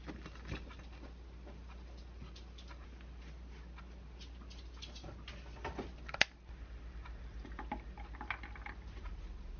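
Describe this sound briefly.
Small kitchen handling sounds of a sandwich being plated on a ceramic plate and a glass of iced coffee being set beside it: soft taps and rustles.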